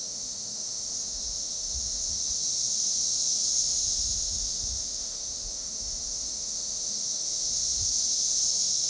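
Chorus of Magicicada cassini, 17-year periodical cicadas, a continuous high-pitched buzz that swells and fades in waves about five seconds long, peaking about three seconds in and again near the end. The swells are sound cycles, made by many males calling together on a roughly five-second rhythm.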